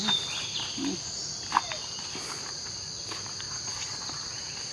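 Steady high-pitched chorus of forest insects. A few brief low sounds break in near the start, and one sharp short sound comes just before two seconds.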